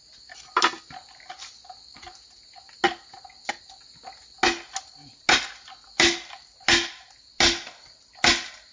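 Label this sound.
knocking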